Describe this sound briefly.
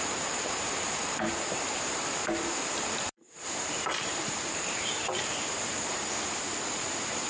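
A steady high insect drone, like cicadas or crickets.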